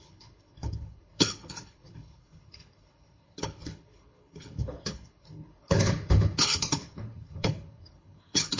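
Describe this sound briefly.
Metal utensils clinking, tapping and scraping against a ceramic bowl in irregular bursts as raw hilsa fish pieces are tossed in spices.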